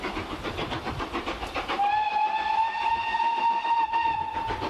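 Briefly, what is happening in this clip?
Double-headed steam train led by BR Standard 5MT 4-6-0 No. 73156 working toward the listener.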